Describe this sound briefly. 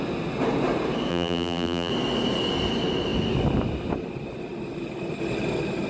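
New York City Subway G train of R160 cars pulling into an underground station and braking to a stop: wheels rumbling on the rails under a steady high squeal of brakes and wheels that shifts pitch a few times.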